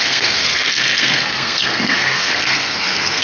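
Water running with a steady hiss.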